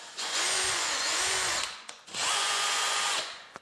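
Cordless drill running a hole saw through plasterboard to cut a switch-box hole, in two bursts of about a second and a half and a second. The motor's whine wavers in pitch during the first burst and holds steadier in the second.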